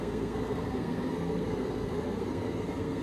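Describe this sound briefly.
Diesel engines of JCB backhoe loaders running steadily as their hydraulic arms dig.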